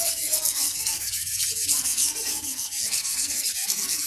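A chalkboard eraser rubbing chalk off a blackboard in quick, even back-and-forth strokes, a steady scratchy hiss.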